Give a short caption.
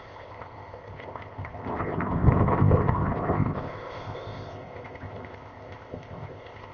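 A scuba diver breathing through a regulator, heard underwater.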